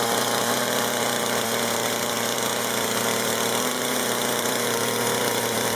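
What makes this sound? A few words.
chainsaw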